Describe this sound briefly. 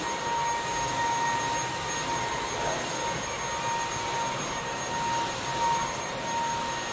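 Beko stick vacuum cleaner running over a rug, a steady high motor whine over the rush of suction.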